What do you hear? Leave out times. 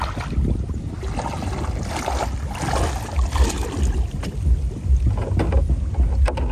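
Wind buffeting the microphone with a steady low rumble. Water sloshes and splashes irregularly as a man wades and works a fine-mesh trap net and its bamboo poles in shallow floodwater.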